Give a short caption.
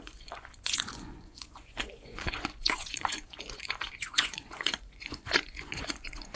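Close-miked biting and chewing of a green tea ganache cronut: irregular crisp crackles of flaky laminated pastry breaking between the teeth, mixed with chewing.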